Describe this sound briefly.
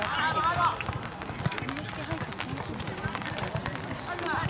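Teenage footballers shouting calls to one another across an outdoor pitch during play, in short bursts throughout, too distant and overlapping to make out words.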